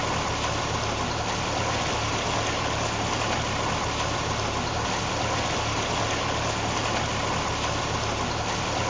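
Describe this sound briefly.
Kent 28 motorboat's engine running steadily at low speed with a constant hum, mixed with water noise.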